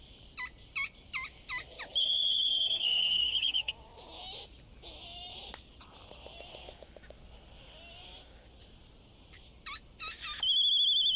United States Minor Outlying Islands - Laysan albatross and bonin petrel soundscape ...
Laysan albatross and Bonin petrel soundscape ... Sand Island ... Midway Atoll ... laysan calls and bill clapperings ... bonin calls and flight calls ... white tern calls ... open lavalier mics ... background noise from generators ...
13 March 2012, ~20:00